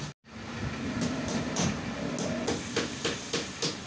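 Regular mechanical clicking clatter, about four to five sharp clicks a second, over a steady workshop background noise. It starts about a second in, after a brief dropout.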